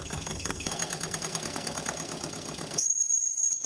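Small model steam roller's steam engine running with fast, even chuffing and hiss. About three seconds in, its steam whistle starts blowing a loud, steady high whistle, breaking off briefly near the end and sounding again.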